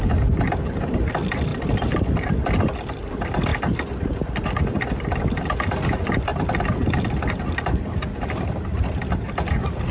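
A safari vehicle's engine running at a steady low rumble, with frequent small clicks and rattles on top.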